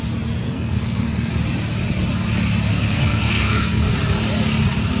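Steady low drone of an engine running, with a faint click or two.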